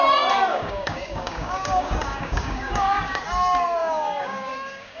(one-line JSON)
{"title": "amsterdam, marnixstraat, melkweg cafe", "date": "2010-07-10 19:19:00", "description": "at the melkweg cafe in the afternoon, watching the soccer wm quarterfinal with a group of dutch fans - goalscreams\ncity scapes international - social ambiences and topographic field recordings", "latitude": "52.36", "longitude": "4.88", "altitude": "-1", "timezone": "Europe/Amsterdam"}